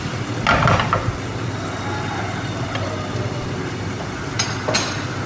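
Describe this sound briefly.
Paalada batter cooking in a non-stick frying pan on a gas burner: a steady low sizzle and hiss, broken by a handful of short clatters and scrapes of metal utensils against the pan.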